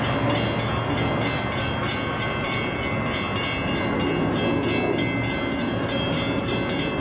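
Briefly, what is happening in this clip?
Metra bilevel commuter train passing a road grade crossing while the crossing bell rings in a rapid even rhythm.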